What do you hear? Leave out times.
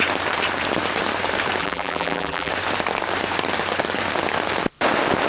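Heavy rain drumming on a tent's fabric, heard from inside the tent: a dense, steady patter of countless separate drop hits.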